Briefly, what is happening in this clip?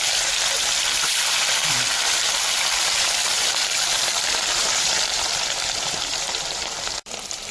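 Yellow spice-coated fish pieces sizzling as they deep-fry in hot oil in an iron kadai.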